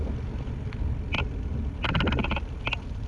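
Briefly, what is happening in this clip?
Mountain bike rolling along a concrete-slab cycle path: a steady low rumble of tyres and wind on the microphone, with frequent clicks and rattles as the bike jolts over the slab joints.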